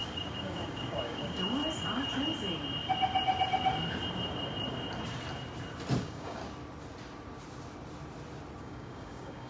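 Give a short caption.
Thomson-East Coast Line CT251 metro train at a station: a steady high door warning tone with a burst of quick beeps.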